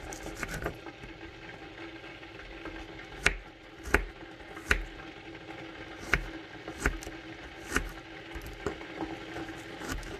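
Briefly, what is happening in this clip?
Kitchen knife chopping garlic cloves on a wooden cutting board.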